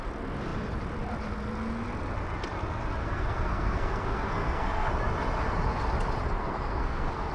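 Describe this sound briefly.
Wind rushing over the microphone and road noise while riding an electric bike: a steady, deep rush.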